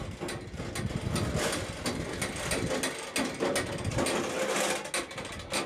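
Spring-loaded grounding-wire reel rewinding its coated steel cable, a rapid irregular clicking and rattling as the reel's ratchet turns and the wire feeds back onto the drum.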